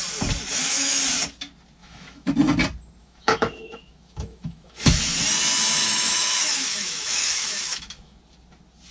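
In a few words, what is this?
drill-driver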